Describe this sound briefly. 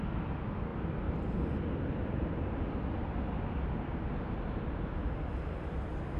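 Airbus A340-600's four Rolls-Royce Trent 500 jet engines running: a steady, deep rumble that grows slowly louder.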